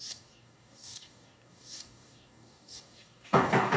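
A few faint ticks, then about three and a half seconds in a sudden burst of four or so rapid, loud knocks on a door.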